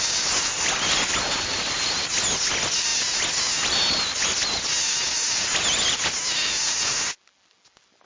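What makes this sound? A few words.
chainsaw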